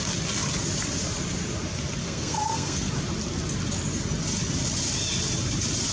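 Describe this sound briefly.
Steady outdoor background noise: a low rumble with a high hiss over it, and a few brief high chirps.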